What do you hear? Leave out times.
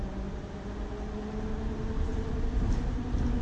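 Electric traction motor of a Nova Bus LFSe battery-electric bus (TM4 LSM280) whining, the whine climbing steadily in pitch as the bus gathers speed. Steady road rumble runs underneath, heard from inside the bus.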